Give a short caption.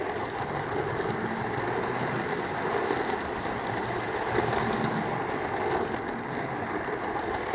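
Model railway locomotive running on the track, heard up close from a camera riding on the train: a steady whir of its electric motor and gears with wheel-on-rail rattle and occasional clicks.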